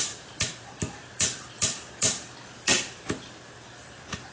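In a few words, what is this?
sword hilt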